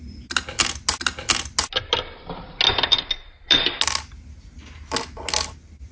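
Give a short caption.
Tiny plastic and metal dollhouse kitchen miniatures clicking and tapping as they are handled and set down on a toy countertop: a string of light, sharp clicks, several coming in quick runs and pairs.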